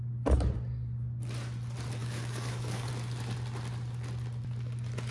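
A single thump about half a second in, then continuous crinkling of plastic snack and ramen packets being handled in a cardboard box, over a steady low hum.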